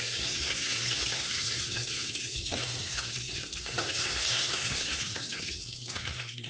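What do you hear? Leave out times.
Battered brook trout sizzling in hot oil in a stainless steel skillet, a steady hiss, with a couple of sharp clicks of metal tongs against the pan as the fish are lifted out.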